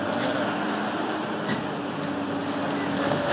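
Komatsu hydraulic excavator's engine running steadily while its demolition crusher breaks up a concrete wall. There are a few sharp cracks, and louder crunching of concrete with falling debris near the end.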